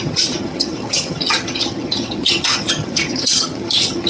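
Close-miked wet eating sounds: fried rice being mashed by hand into Manchurian gravy and eaten, a string of irregular squishy smacks and clicks.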